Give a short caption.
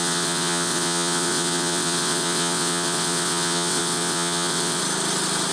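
Portable band sawmill's engine running steadily at speed while the band blade saws a slab off a log.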